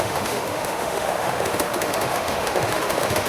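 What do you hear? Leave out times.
Model train running along the track.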